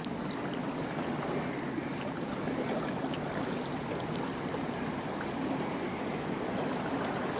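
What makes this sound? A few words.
sea waves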